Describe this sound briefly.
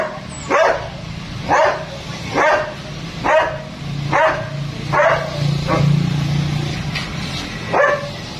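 A dog barking repeatedly: about ten sharp single barks at uneven intervals, with a longer pause before the last one.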